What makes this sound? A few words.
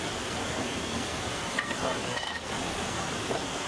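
running water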